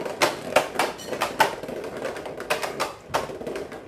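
A Beyblade X spinning top skittering around a plastic stadium after a soft launch, clacking against the stadium wall in about eight sharp, irregular clicks.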